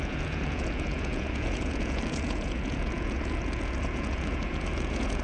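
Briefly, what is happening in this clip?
Electric mountainboard's twin 6374 brushless motors and gear drive whining.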